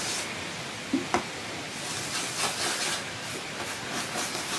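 Brush mixing oil paint on a palette: faint irregular scrubbing and rubbing strokes, with one small click a little over a second in.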